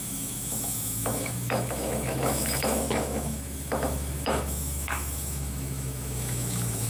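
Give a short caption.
Vegetables and water sizzling in a hot frying pan: a steady hiss with scattered crackling pops.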